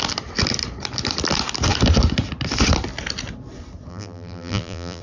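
Foil wrapper of a Pokémon booster pack being torn open and crinkled: a quick run of rips and rustles for about the first three seconds, then a few soft handling sounds.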